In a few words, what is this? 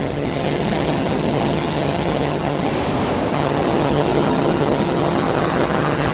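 wind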